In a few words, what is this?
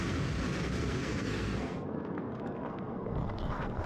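backpack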